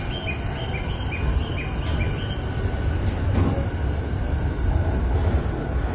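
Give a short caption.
Electric commuter train of the JR Chuo Line, an E233-series set, rumbling as it moves along the platform.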